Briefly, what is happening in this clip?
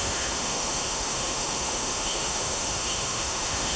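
A steady faint hiss.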